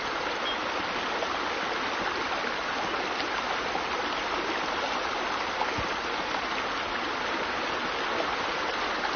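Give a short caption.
Steady running water, like a stream or water feature, with a few faint clicks in it.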